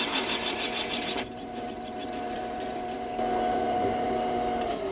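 Twist drill cutting into a cast iron hand wheel, with a fast regular ticking, until about one and a half seconds in, when the cut stops. The machine spindle runs on with a steady whine and some high squeaks, then its pitch falls near the end as it is switched off and winds down.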